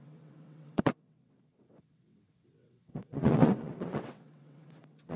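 Handling noise on the recording device's microphone: a sharp click about half a second in, a moment of dead silence, then a loud rumbling rub and a shorter knock near the end, over a steady low hum.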